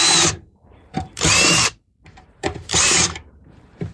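Ryobi cordless drill with a small twist bit run in three short bursts, drilling through the rivet holes in an aluminium boat's gunwale. Each burst is a brief whine that rises as the motor spins up.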